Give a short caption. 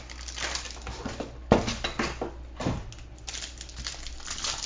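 Football trading card pack wrapper being torn open and crinkled in the hands, with the cards and box handled. It comes as irregular crackling rustles.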